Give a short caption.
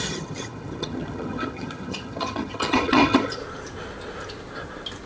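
Hands and tools working a radiator hose and its clip free on a motorcycle.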